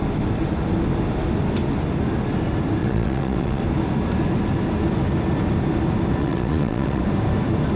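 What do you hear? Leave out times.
Steady cabin noise of a Boeing 767 airliner on approach with flaps extended: the constant deep roar of engines and rushing air heard from inside the passenger cabin.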